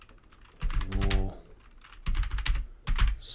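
Computer keyboard typing: a quick run of keystrokes that starts about half a second in, after a short pause.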